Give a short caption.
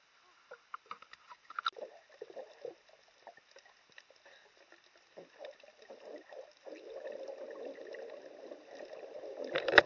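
Muffled water sounds heard through an action camera's waterproof case as it moves between the surface and underwater: long quiet stretches broken by scattered knocks and clicks.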